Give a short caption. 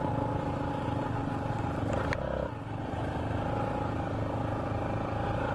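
Sport ATV engine running steadily as the quad rides across sand.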